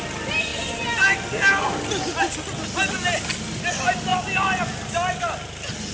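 Voices talking, with the chatter of onlookers, over a steady low rumble.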